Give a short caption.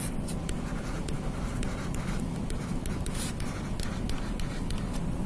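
Pen stylus tapping and scratching on a tablet while handwriting numbers.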